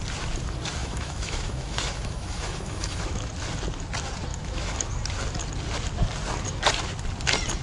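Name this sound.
footsteps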